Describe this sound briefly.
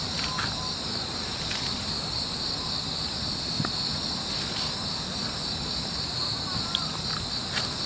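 Crickets chirping steadily in a high, pulsing chorus, with a few faint taps and rustles from hands making lettuce wraps of raw fish.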